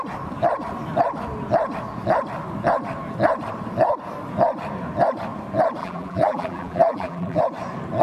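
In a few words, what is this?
dog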